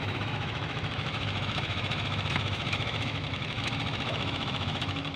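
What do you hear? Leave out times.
Motorcycle engine running under way, with steady road and wind noise.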